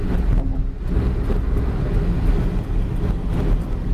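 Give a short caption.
Steady low rumble of a car driving at speed on a wet highway, heard from inside the cabin.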